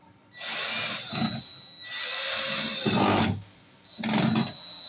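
Ryobi cordless drill/driver running in three bursts with a high motor whine, driving a screw. The second burst is the longest and the last is short.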